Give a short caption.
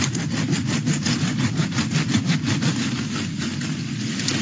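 Hand pruning saw cutting through the woody base of a nandina shrub stem in quick, even back-and-forth strokes.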